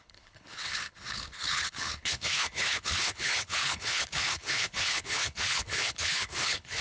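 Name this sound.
hand saw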